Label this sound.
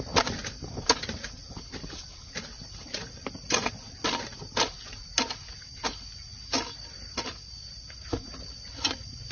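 insects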